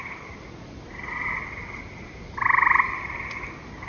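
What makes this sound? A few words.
frog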